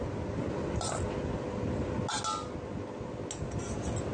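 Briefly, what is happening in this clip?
A stainless steel bowl clinking against a glass bowl as boiled diced potatoes are tipped out of it.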